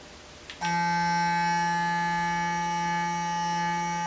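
Clarisonic sonic face brush with a foundation brush head switched on with a faint click about a second in, then running with a steady electric hum and a thin whine above it.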